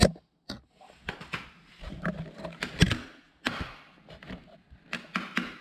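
A plastic squeegee scraping and tapping as smoked vinyl tint film is pressed onto a car's tail light, with the film rustling under the hands. The sound comes as irregular scrapes and sharp clicks.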